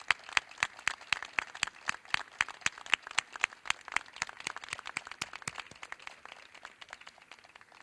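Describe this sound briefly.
A small audience applauding.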